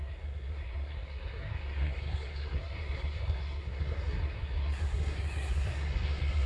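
Diesel locomotive approaching with its engine rumbling, the sound growing slowly louder as it nears.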